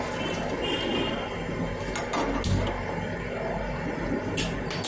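A spoon knocking and clinking against a steel bowl, four or five sharp clinks spread over a few seconds, over a low steady hum, while boiled potato is being mashed into the noodle mixture.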